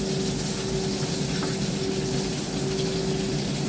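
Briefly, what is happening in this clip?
Kitchen range hood extractor fan running steadily: a constant rushing of air with an even motor hum.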